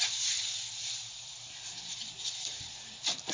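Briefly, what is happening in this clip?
Slime squeezed and pressed by fingers, making irregular sticky clicks and crackly pops over a faint steady hiss.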